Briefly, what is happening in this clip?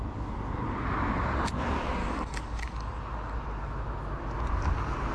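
Road traffic passing close by.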